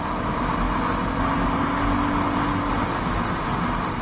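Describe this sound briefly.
Motorcycle riding at a steady road speed: wind rushing over the camera microphone, with the engine running steadily underneath.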